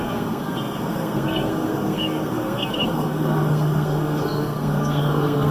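A bird chirping over and over, short high calls a little under a second apart, over a steady outdoor hiss. About three seconds in, a low steady hum comes in beneath it.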